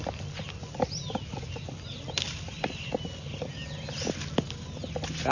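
Birds chirping now and then over a low steady hum, with scattered light clicks.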